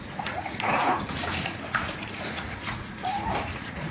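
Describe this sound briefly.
A litter of four-week-old pit bull–bulldog puppies whimpering, with a few short whines among scuffling and clicks as they shift about in a plastic tub.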